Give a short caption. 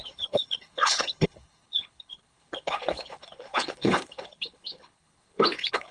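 Day-old chicks peeping in quick, high, near-constant chirps while the mother hen clucks low at intervals, calling them to the food. A few sharp taps stand out.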